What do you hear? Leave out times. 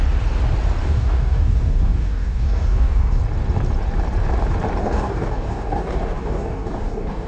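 Wind buffeting the microphone and wide road tyres rolling over fresh snow as an electric cruiser bike rides along.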